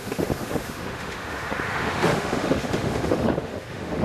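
Wind buffeting a moving microphone: an uneven rushing rumble with irregular gusts, growing a little louder about two seconds in.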